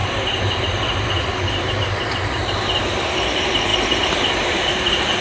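Insects chirping in a steady stream of rapid, even pulses, like a cricket's trill, over a faint low hum that fades out about halfway through.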